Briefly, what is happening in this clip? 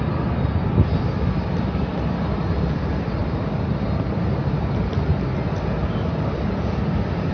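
Jet airliner engines running on the airfield below, heard as a steady, continuous hum.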